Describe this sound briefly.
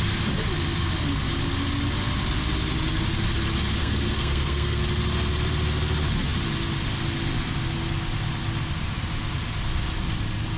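Volvo B10BLE single-deck bus's engine and drivetrain heard from inside the saloon while under way.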